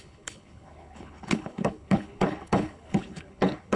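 A run of sharp knocks, about three a second, starting about one and a half seconds in: a big kitchen knife whacking grilled oyster shells to crack them open.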